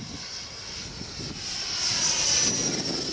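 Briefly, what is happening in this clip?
Radio-controlled F-2 model jet's 90 mm electric ducted fan whining in flight.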